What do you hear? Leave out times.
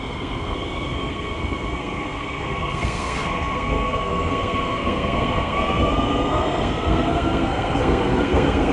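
SNCF Z50000 Francilien electric train pulling away, its traction motors whining and rising in pitch as it gathers speed.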